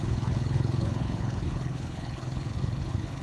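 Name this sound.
vehicle engine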